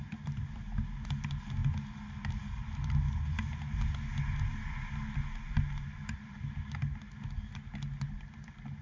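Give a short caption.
Raindrops striking a GoPro dome housing right over the camera's microphone: an irregular patter of close taps and small thuds.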